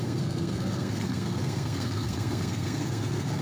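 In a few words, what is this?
motorcycle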